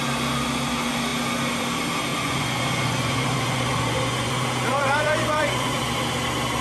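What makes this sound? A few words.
engine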